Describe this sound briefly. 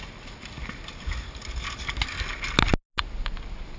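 A downhill mountain bike coming down a rocky dirt trail, its tyres and frame clattering faintly over the stones as it approaches.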